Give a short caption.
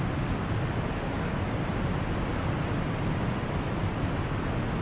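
Rushing water of a waterfall: a steady, unbroken rush.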